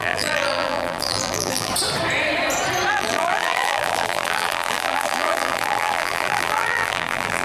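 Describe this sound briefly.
Live basketball game in a gym: a basketball dribbled and bouncing on a hardwood court in short sharp knocks, mixed with players' and spectators' voices calling out, all echoing in the large hall.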